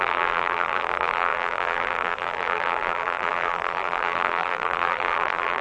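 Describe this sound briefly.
Steady rushing noise of water streaming past a submerged submarine's hull.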